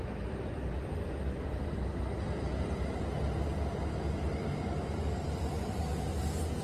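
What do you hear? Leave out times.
E5 series Shinkansen bullet train moving slowly along the platform: a loud, steady, low rumble from the passing cars.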